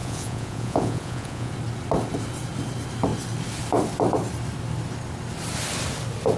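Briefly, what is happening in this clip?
Stylus tapping and scraping on a pen tablet during handwriting: irregular sharp clicks, often in quick clusters of two or three, over a faint steady hum.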